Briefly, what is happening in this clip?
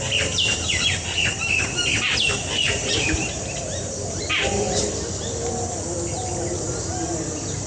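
Small birds chirping in the background over a steady high hiss.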